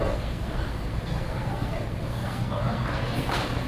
頭份中山市場, Toufen City - Traditional Markets
vendors peddling, Traditional Markets, Binaural recordings, Sony PCM D100+ Soundman OKM II
Toufen City, Miaoli County, Taiwan